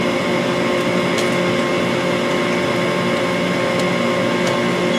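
Hinge-belt chip conveyor of a Mori Seiki NL-2500 CNC lathe running: a steady mechanical hum with a few faint clicks.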